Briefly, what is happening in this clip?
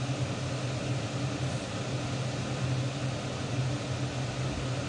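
A steady machine hum throughout, with a few light clinks and knocks of kitchen utensils and dishes being handled.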